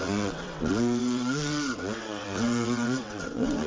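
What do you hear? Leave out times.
KTM EXC 300 TPI two-stroke enduro engine under riding load, the throttle opened and closed again and again so the revs rise and fall in quick sweeps.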